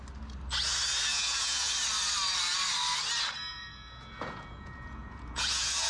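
Makita cordless circular saw cutting through a softwood timber batten. It makes one cut of about three seconds starting about a second in, then starts a second cut after a short pause.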